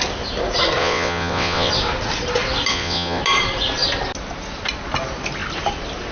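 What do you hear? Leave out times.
Washed long-grain rice poured from a glass bowl into a pot of boiling water.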